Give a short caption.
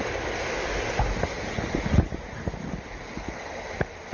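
Rushing creek water, a steady even hiss, with a few short knocks.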